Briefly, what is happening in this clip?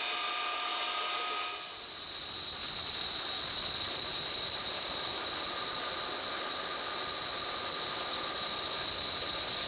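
KC-135A's Pratt & Whitney J57 turbojet engines running steadily during a ground maintenance run, heard from inside the aircraft: a high whine over a rushing hiss.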